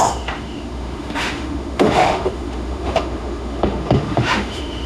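Metal-and-wood knocks and clacks as a metal bracket and wooden parts are worked loose by hand from the wooden housing of a 1940 Meadows grist mill, with short scrapes between them. The sharpest knock comes about two seconds in, and a quick run of lighter taps follows near the end.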